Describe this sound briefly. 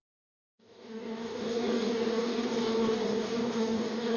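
A colony of honeybees buzzing on a hive frame: a steady, even hum with a clear low pitch.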